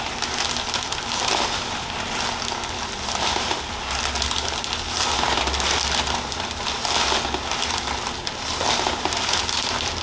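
Hands rubbing and kneading at the back of a person's neck and scalp: a steady crinkly rustling with many fine crackles, fingers moving over hair and skin.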